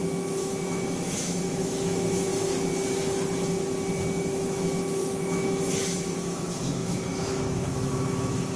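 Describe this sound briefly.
Okuma MU-6300V 5-axis vertical machining center milling a KPM30 steel mold: first a slow-spindle roughing cut at about 1,500 rpm, a steady hum with several ringing tones.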